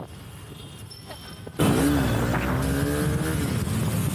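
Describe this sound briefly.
Bajaj Pulsar AS200 motorcycle riding in traffic, with its engine and road noise.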